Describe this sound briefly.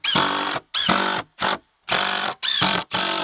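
Corded circular saw cutting wide rough-sawn lumber boards, running steadily under load in long stretches.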